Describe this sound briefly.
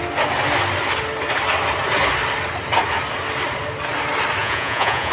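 Kerupuk crackers deep-frying in a large wok of hot oil: a steady sizzle and bubbling of the oil, with a few sharp clicks and scrapes of a long wire strainer stirring them against the wok.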